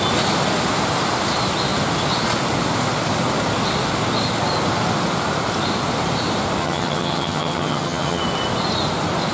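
Steady outdoor ambience with a constant hiss, faint short high chirps scattered through it, and a faint drawn-out whistle near the end. One brief click about two and a half seconds in.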